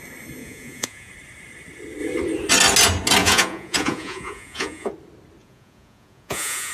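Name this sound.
TIG welding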